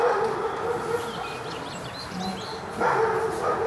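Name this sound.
dog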